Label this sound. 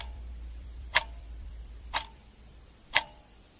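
clock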